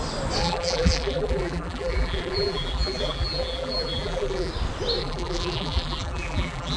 Soundscapes > Nature
birds chirping in a park
A nice bird chipring in a park
field-recording, nature, birdsong, spring, birds, chipring, forest